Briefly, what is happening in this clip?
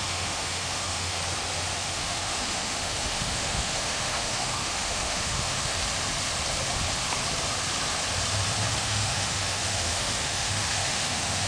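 Water from an artificial rock waterfall spilling into a swimming pool, a steady splashing with a faint low hum underneath.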